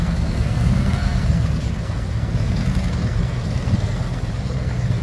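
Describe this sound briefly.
Harley-Davidson Ultra Classic V-twin engine running at low speed with a steady low rumble as the motorcycle rolls slowly.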